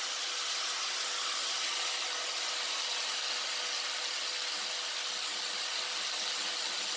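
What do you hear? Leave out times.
Electric angle grinder running at steady speed, its disc grinding down the sides of a metal pressure-washer nozzle tip, with a steady high motor whine over the grinding noise.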